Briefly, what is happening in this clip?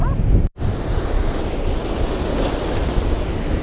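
Shallow seawater rushing and swirling around mussel-covered rocks as small waves wash in, with wind buffeting the microphone.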